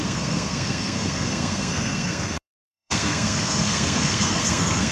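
Steady outdoor background noise, a low rumble with hiss, that cuts to dead silence for about half a second a little past the middle and then resumes.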